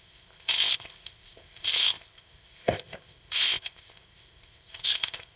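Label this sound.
ratchet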